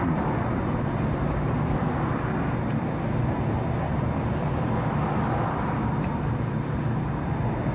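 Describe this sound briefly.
Steady hum of road traffic.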